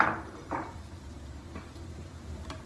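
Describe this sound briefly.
Metal spatula knocking and scraping against a nonstick frying pan as fried fish are lifted out of the hot oil.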